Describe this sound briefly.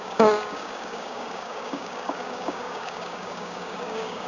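Honeybees buzzing steadily around an open hive as its frames are worked.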